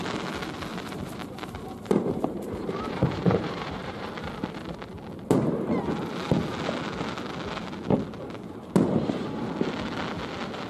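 Aerial firework shells bursting: four loud booms about three seconds apart, each trailing off in a long rolling echo, with lighter pops in between.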